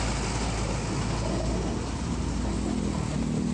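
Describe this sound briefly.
Roadside traffic: diesel trucks and motor scooters passing one after another, a heavy low engine rumble that swells and fades as each big truck goes by.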